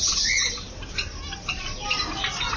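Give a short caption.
Mixed flock of caged Java sparrows and zebra finches chirping, many short overlapping chirps with no pause.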